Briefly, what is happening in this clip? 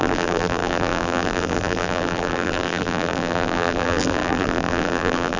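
Airport terminal hall ambience: a steady hum and rumble with indistinct background voices of travellers.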